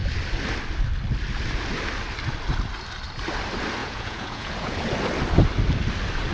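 Small waves splashing and washing over the rocks of a lake shore, with wind gusting across the microphone.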